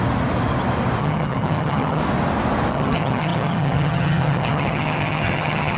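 Outdoor ambience of insects: a steady high buzz broken by two short gaps, joined about four and a half seconds in by a fast pulsing chirp, over an even background rumble. A low hum swells briefly around three and a half seconds in.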